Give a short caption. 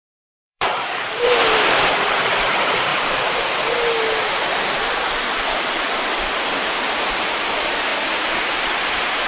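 Large waterfall rushing steadily, a wide curtain of water falling down a cliff into a pool.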